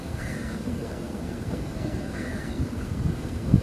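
A bird calls twice, short calls about two seconds apart, over a low rumble of wind on the microphone. A dull thump near the end is the loudest sound.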